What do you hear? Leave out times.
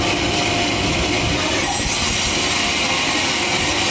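Sawmill band saw running and cutting lengthwise through a large teak log, a loud steady sawing noise.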